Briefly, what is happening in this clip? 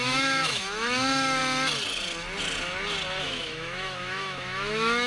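Aerocharger-turbocharged 2014 Ski-doo XM Freeride snowmobile's two-stroke twin, running at 10 psi boost, revving up and down repeatedly under throttle.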